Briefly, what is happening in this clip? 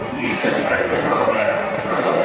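Padel ball being struck back and forth in a rally: sharp hits of paddle on ball and the ball bouncing, echoing in a large indoor hall.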